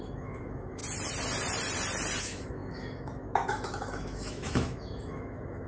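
Spray bottle misting sanitizer onto a parcel: one hiss lasting about a second and a half, starting about a second in. Two light knocks follow a little later.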